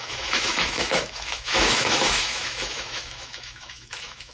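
Plastic bubble wrap crinkling and rustling as it is unwrapped by hand, with a few sharp crackles, the loudest about a second in, then fading out near the end.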